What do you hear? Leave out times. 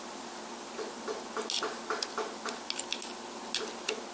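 Light clicks and scrapes of a small metal blade working against the axle and wheels of a die-cast Hot Wheels car, as a bent axle is straightened.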